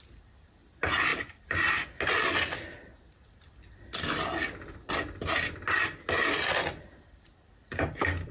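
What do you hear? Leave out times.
A slotted ladle scraping along the bottom of an earthenware clay pot as fried dried anchovies are scooped out, in about four bursts of rasping strokes with short pauses between them.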